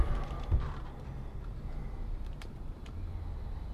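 Low-level room tone with a few faint knocks near the start and a couple of faint clicks later on.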